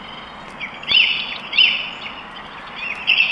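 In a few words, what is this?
bird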